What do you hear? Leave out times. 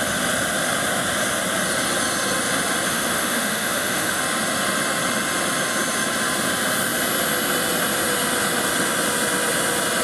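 Simjet 2250 model jet turbine running steadily: a loud rush with a thin, high whine on top.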